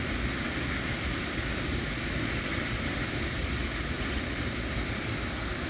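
Steady outdoor background noise: an even low rumble with a hiss over it, without a break.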